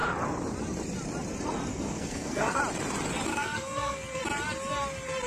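Wind buffeting the phone's microphone outdoors, a loud, uneven rumble throughout. A person's voice rises in a short call about two and a half seconds in, and drawn-out voiced sounds follow near the end.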